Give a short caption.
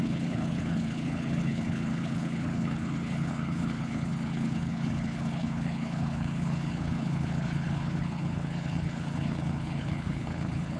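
Toro ProCore 648 walk-behind aerator running steadily while it punches needle tines into a golf green, with a fast low pulsing under the engine note.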